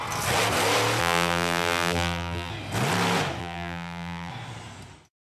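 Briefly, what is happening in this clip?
Monster truck engine revving hard and easing off, its pitch rising and falling.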